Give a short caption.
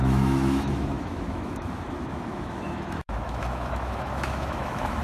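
Porsche 911 flat-six running as the car pulls away.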